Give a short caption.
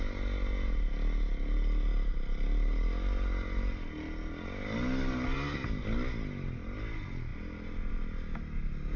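Snowbike engine running hard and revving up and down over and over as the bike climbs and carves through deep snow, heard close from an onboard camera, with a low rumble underneath.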